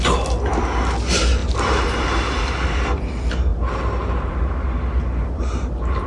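Close-miked eating: a person chewing a mouthful of rice and braised kimchi, with sharp breaths and huffs through mouth and nose and a few short clicks, over a low steady hum.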